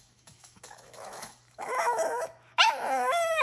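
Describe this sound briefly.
A Shih Tzu's 'talking' vocalizations: short whining yips.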